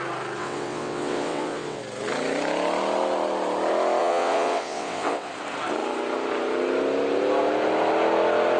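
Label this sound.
car engine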